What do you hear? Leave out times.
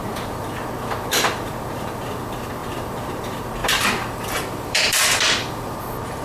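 Scattered sharp clicks and clatters of hands working at the back of an LG plasma TV, taking out its power supply board.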